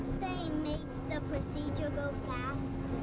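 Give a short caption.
Indistinct voices in snatches over a steady low mechanical hum.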